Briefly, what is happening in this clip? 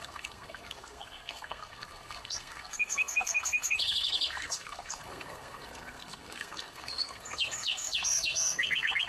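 Common nightingale singing.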